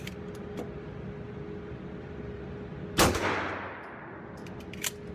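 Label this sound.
pistol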